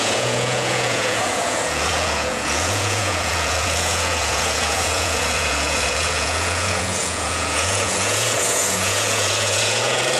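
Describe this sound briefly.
Diesel engine of a MAN off-road trial truck labouring as it crawls up a rocky quarry slope, its note rising and falling again and again as the driver works the throttle.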